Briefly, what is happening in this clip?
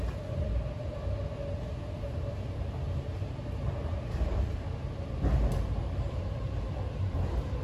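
MTR Kwun Tong Line C-train heard from inside a passenger car while running, with a steady low rumble from the wheels and track.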